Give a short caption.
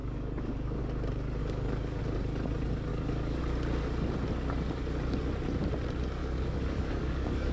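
Motor scooter's engine running at low speed on a rough, rutted dirt track, with road and rattle noise over a steady hum.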